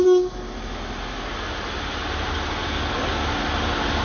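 A short two-pulse train horn blast of about half a second, then the steady low rumble of a Class 150 diesel multiple unit's engines running.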